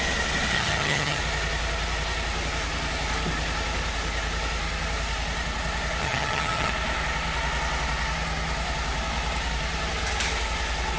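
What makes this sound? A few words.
motorcycle engine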